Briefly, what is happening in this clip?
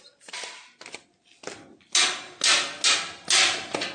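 A series of sharp knocks and clanks.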